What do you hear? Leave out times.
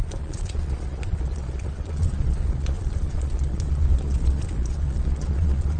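Steady, loud low rumble with scattered sharp crackles and clicks over it.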